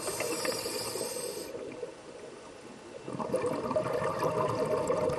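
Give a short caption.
Underwater sound of a diver breathing through a regulator.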